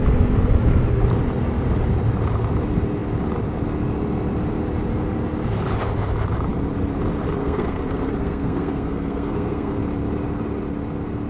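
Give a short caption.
A CFMOTO 450MT's parallel-twin engine running steadily under way on a dirt track, over a dense low rumble.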